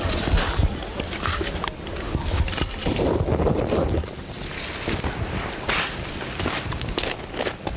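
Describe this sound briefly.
A man's wordless vocal sounds, a few short exclamations, over footsteps and rustling through dry undergrowth.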